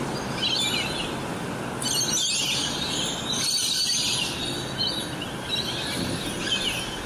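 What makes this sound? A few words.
bird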